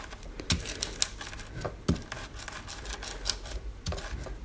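Dried cochineal beetles being crushed and ground under a glass muller on paper: irregular small crunches and clicks, with a few duller knocks of the glass on the table.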